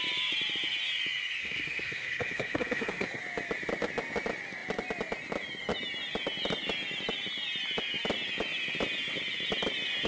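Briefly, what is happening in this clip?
Consumer fireworks going off in quick succession: a chorus of shrill whistling effects, many falling in pitch, over dense crackling and popping.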